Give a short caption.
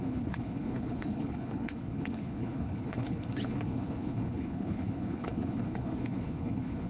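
A frying pan is set down on a gas camp stove with a few metal clinks, over a steady low rushing background.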